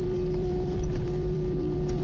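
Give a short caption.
Cabin noise of an Airbus A319 taxiing, heard from a window seat over the wing: the jet engines and cabin air make a steady drone with an even hum at several fixed pitches, unchanged throughout.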